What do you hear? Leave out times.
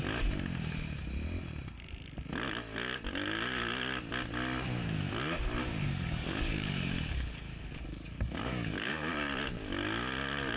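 Dirt bike engine on a motocross track revving hard and shifting up, its pitch climbing and dropping again and again.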